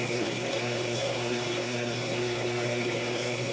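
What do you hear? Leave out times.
12-inch Craftsman (Atlas-built) metal lathe running steadily with a steady hum, a cutoff tool in a quick-change tool post cutting into the spinning metal workpiece.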